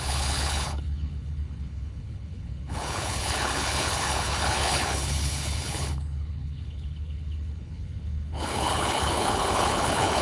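Breath blown through a metal fire blow pipe into a small folding wood stove to fan the fire: a long rushing hiss that ends about half a second in, then two more of about three seconds each, with pauses between.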